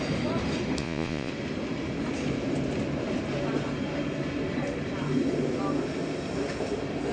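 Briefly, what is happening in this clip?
Bernese Oberland Bahn train running along the track, heard from inside the carriage: a steady rumble of wheels and running gear.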